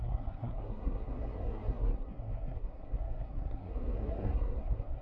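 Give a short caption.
Riding noise from a BMW F700GS motorcycle at a steady pace: heavy wind and road rumble, with the engine's drone running underneath.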